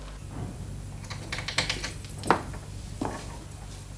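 A few faint, irregular light clicks and taps over a low steady hum.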